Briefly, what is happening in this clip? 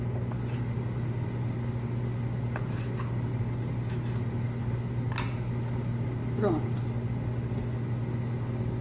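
Kitchen knife cutting through a smoked sausage onto a plastic cutting board, making scattered short clicks as the blade meets the board, over a steady low machine hum.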